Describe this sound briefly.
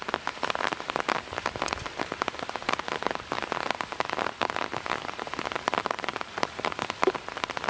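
Steady, heavy rain falling on open water, a dense hiss of countless small drop impacts.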